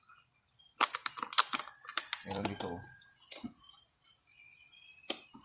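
Scissors cutting a thin clear plastic cup: a few sharp separate snips and cracks of the plastic, the loudest about a second in and again soon after, with fainter clicks later.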